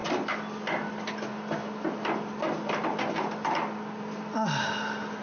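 Metal clicking and knocking as a rusty, seized door screw is turned out with a threaded rod welded to its head, about two or three irregular clicks a second for the first four seconds.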